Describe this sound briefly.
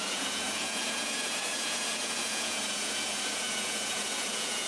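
Small Lego Technic electric motors and plastic gearing whirring steadily as the remote-controlled model dumper truck drives, with a thin high whine over the hum. The sound starts suddenly as the truck sets off.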